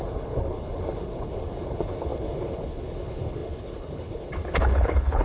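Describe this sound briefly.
Aerial fireworks shells bursting.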